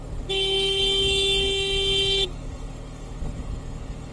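Vehicle horn honking: one long blast of about two seconds at a single steady pitch. Steady road and motor noise runs under it.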